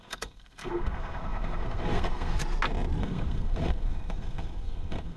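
A few light clicks, then about a second and a half in the starter motor begins cranking the 1991 Fiat Panda 4x4's four-cylinder petrol engine with the choke pulled out, churning steadily without catching. The engine is flooded.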